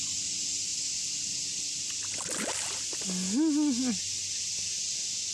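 An alligator's splash as it snaps at bait dangled just above the water, followed about a second later by a person's short, wavering, voiced exclamation, over a steady hiss.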